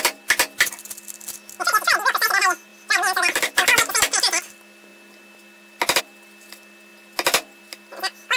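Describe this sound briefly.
Claw hammer driving small nails into a plywood board: about ten quick runs of light taps, one run per nail, with short pauses between while the next nail is set.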